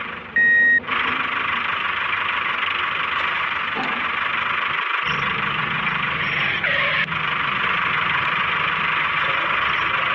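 Small electric motor of a DIY miniature tractor running steadily with a whirring noise, joined by a lower rumble about four and a half seconds in. A short, loud, high beep sounds about half a second in and again at the end.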